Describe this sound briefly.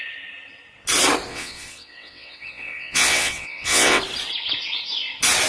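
A miniature metal shovel scraping and chopping into damp sand in repeated short strokes. Birds chirp throughout.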